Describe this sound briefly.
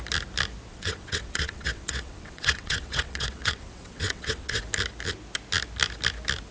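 Lamzu Maya gaming mouse scroll wheel being rolled, its encoder ticking notch by notch in quick runs with short pauses between. The ticks are crisp and even, with no crunching.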